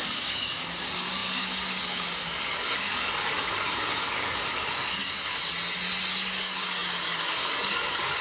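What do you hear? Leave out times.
CNC plasma cutter's torch hissing as it cuts a square metal tube.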